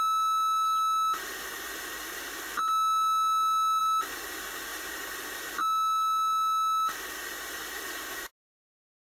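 Audio from a homemade FM receiver picking up a 1.3 kHz test tone from a transmitter that is switched on and off and deliberately over-modulated to 110% FM. The tone sounds three times, each about a second and a half long and about three seconds apart, with hiss from the receiver between; near the end the sound cuts off suddenly.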